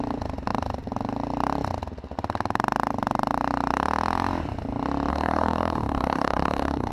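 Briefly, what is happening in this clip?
Enduro motorcycle engine running as the bike is ridden along a dirt track, its pitch rising and falling several times as the throttle opens and closes.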